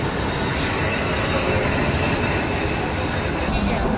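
Steady low rumble of a passing vehicle, with a faint high whine through the middle of it.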